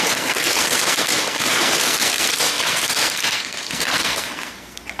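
Plastic wrapping being crumpled and rustled by hand: dense crinkling that stops about four and a half seconds in, leaving only faint clicks.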